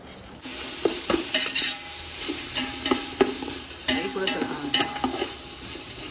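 Onions sizzling as they fry in oil in a pan, stirred with a spoon that scrapes and knocks against the pan many times. The sizzle starts suddenly about half a second in.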